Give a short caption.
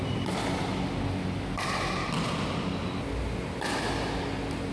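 A pickleball rally.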